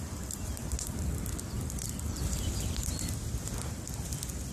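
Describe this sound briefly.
Bonfire of wooden planks and a log burning: a steady low rumble of flames with scattered sharp crackles and pops from the wood.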